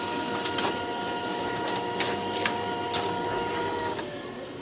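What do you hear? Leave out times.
Brother HL-1110 laser printer printing and feeding out a page.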